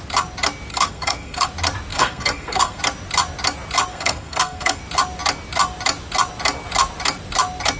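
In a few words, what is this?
clock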